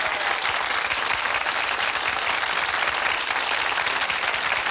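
Studio audience applauding: many people clapping steadily.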